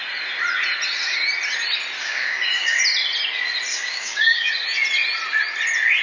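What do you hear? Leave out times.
Many birds singing and chirping at once: a dense, continuous chorus of overlapping short calls.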